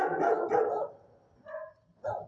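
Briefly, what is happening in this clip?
Dog barking in repeated bouts.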